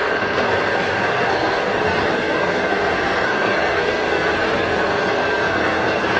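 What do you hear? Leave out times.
Steady running noise of a moving train heard from inside the carriage: an even, loud rumble and hiss.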